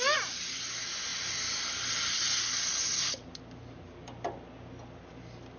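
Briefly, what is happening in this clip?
A small hand-held rotary grinder with a fine grinding stone whines at high speed against the teeth of a Wood-Mizer LT15 sawmill's bandsaw blade.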